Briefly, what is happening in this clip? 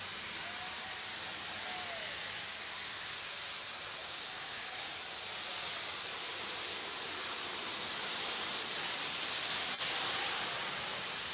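BR Standard Class 4 2-6-0 steam locomotive 76079 hissing steam as it runs into the station, the hiss growing louder as the engine draws alongside.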